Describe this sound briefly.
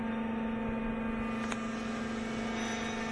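Steady electric hum with a strong low tone from the geared motor driving the sliding steel door of a bitumen drum-melting chamber as the door is lowered.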